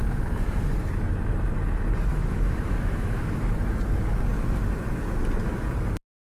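Steady low rumble of a car's engine and tyres on the road, heard from inside the moving car, cutting off abruptly near the end.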